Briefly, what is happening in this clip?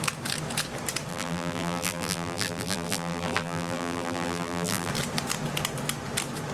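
Kitchen scissors cutting through the shells of cooked king crab legs: repeated sharp cracks and snips over a steady low hum.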